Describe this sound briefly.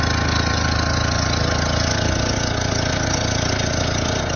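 A motorboat's engine runs with a steady low hum, mixed with the wash of water and wind.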